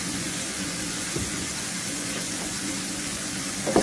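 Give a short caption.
Carrot and onion strips sizzling steadily in oil in a nonstick frying pan. A wooden spatula clicks and knocks against the pan while stirring.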